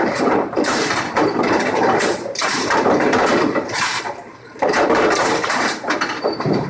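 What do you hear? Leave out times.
AMF 82-70 bowling pinsetter running: a continuous mechanical clatter of knocks and rattles from its moving parts and the pins it carries.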